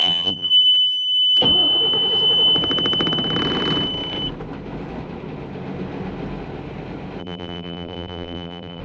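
Mercedes-Benz Unimog U1700L's six-cylinder diesel being started cold. Under a steady high warning tone, the starter cranks for about three seconds from just under one and a half seconds in, then the engine catches, the tone stops, and it settles into a steady idle.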